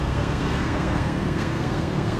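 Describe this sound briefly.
City street traffic noise: a steady low rumble of vehicles.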